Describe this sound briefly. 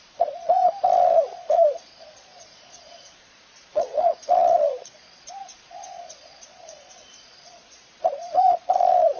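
Spotted doves cooing.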